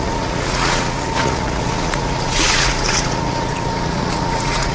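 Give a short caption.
Fishing boat's engine humming steadily at sea, under wind on the microphone and the rush of choppy waves against the hull.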